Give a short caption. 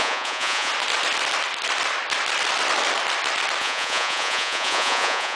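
A long string of red firecrackers burning down, a dense, continuous crackle of rapid bangs.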